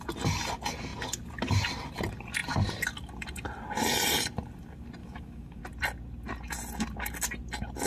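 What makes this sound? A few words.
eating noodles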